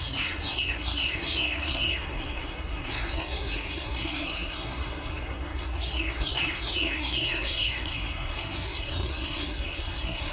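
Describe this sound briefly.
Steady rush of a river pouring over a low dam and through rocky rapids.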